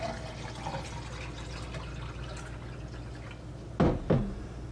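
Lemon water poured from a pitcher into a tumbler, a faint trickle over the first few seconds that fades out. About four seconds in come two sharp knocks in quick succession, a hard object set down.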